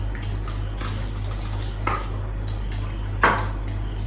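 Light clicks and taps of utensils and fingers against a plate on a glass table as food is picked up, with one sharper click about three seconds in, over a steady low hum.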